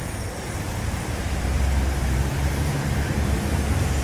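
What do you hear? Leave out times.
Road traffic passing a bus stop.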